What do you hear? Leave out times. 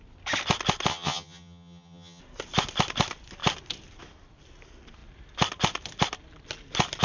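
Airsoft rifle firing in five bursts of rapid shots, each a quick run of sharp cracks.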